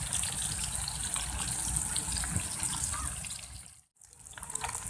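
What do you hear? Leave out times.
Wader fish and shrimp deep-frying in hot oil in a small pot.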